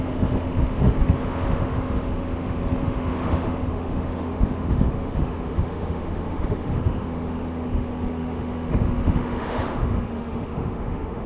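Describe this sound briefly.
Honda Gold Wing touring motorcycle's engine running steadily on the move, with wind rushing and gusting over the microphone.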